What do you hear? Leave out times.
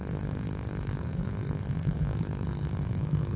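Low, uneven rumble with a steady electrical hum from a nest-box camera's microphone; no bird sounds stand out.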